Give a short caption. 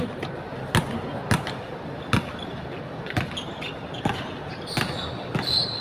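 Basketball bouncing and thudding on a hard outdoor court during a pickup game: irregular dribbles and knocks scattered throughout, with players' voices calling out now and then.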